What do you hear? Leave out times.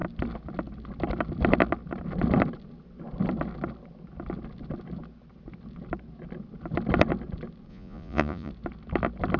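Mountain bike riding down a rocky dirt trail: knobby tyre crunching over gravel and stones with constant rattling and knocks from the bike and its mounted camera, and wind buffeting the microphone. The noise swells and eases several times as the ground gets rougher and smoother.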